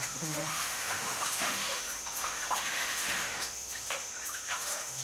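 Water splashing and trickling inside a well shaft.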